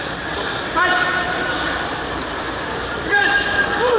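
Kendo fencers' kiai shouts: a sharp, high-pitched yell about a second in and another near the end, each briefly drawn out, over the steady background noise of a crowded sports hall.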